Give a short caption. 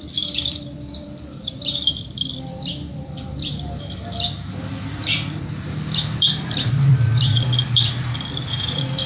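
Small birds chirping, short high chirps repeated irregularly.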